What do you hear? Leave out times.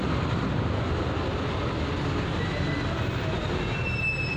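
Heavy road traffic at a standstill, heard from a motorcycle squeezing between trucks: a steady rumble of idling truck and motorcycle engines.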